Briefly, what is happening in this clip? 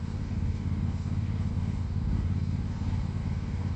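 Simplicity 16 hp lawn tractor engine idling steadily at an even pitch.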